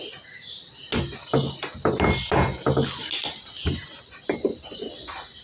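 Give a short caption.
Spring-loaded desoldering pump (solder sucker) snapping as its plunger is released and re-cocked, pulling solder off component joints on the amplifier board. There are about a dozen sharp clicks at irregular intervals.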